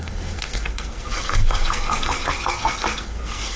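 Acrylic pouring paint being stirred in a small plastic cup to work in a little added silicone: soft wet scraping with small squeaky clicks, and a dull thump about one and a half seconds in.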